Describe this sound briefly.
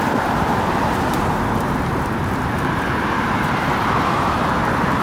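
Road traffic on a wet multi-lane road: the tyre hiss of passing cars swells and fades several times, over a low rumble of wind on the microphone.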